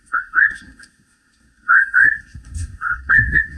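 A person whistling short rising double calls, over and over, to call young Airedale terrier puppies out of their crate, with some low knocking and rustling of movement near the end.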